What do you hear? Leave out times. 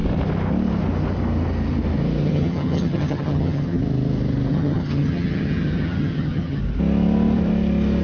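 Yamaha Ténéré adventure motorcycle's engine running as it is ridden slowly over rough ground, the note rising and falling with the throttle.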